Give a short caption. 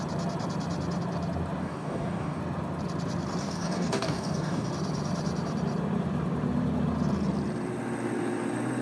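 Metal lathe running while a cutting tool turns down a steel shaft, a steady machine noise with the sound shifting abruptly a few times.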